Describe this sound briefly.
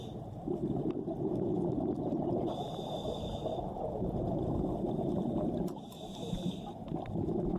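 Scuba diver breathing through a regulator underwater: a short hiss from the regulator on each inhale.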